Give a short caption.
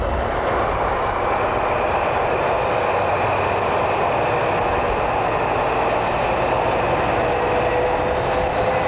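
DB class 215 diesel-hydraulic locomotive running close by.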